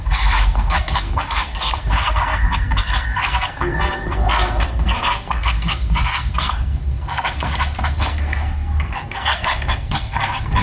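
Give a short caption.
Felt-tip marker writing on a whiteboard: a faint, irregular run of short scratching strokes.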